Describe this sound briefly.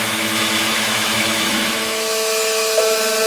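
Tormach 770 CNC mill running a program, its spindle and end mill cutting out a ratchet blank from plate with a steady machine hum.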